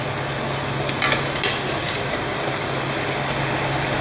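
Metal kitchen tongs clicking against a frying pan a few times, in a short cluster between about one and two seconds in, as chicken pieces are moved around in simmering curry sauce. A steady hiss with a low hum runs underneath.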